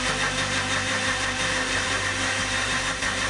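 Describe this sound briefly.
Electric mixer-grinder motor running steadily at speed as it churns curd and water into buttermilk.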